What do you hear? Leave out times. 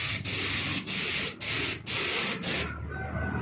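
Compressed-air spray gun spraying finish coat.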